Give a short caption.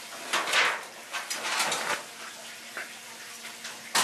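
Rummaging in a storage cabinet for a wire cooling rack.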